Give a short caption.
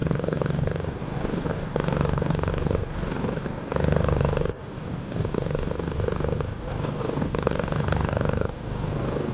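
Domestic cat purring close up.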